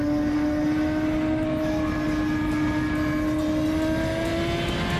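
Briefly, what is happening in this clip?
Kawasaki ZX-10R inline-four engine running at high revs under way, heard over heavy wind rush on the microphone.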